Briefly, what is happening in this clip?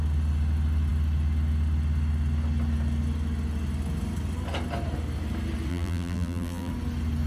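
Caterpillar 320C excavator's diesel engine running steadily under digging load, its note rising and dipping slightly as the machine works, with a few sharp knocks of the digging gear.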